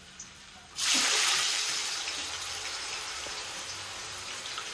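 Raw cut potato chips dropped into hot cooking oil in a karai: a loud sizzle starts suddenly about half a second in, loudest at first, then settles into steady frying.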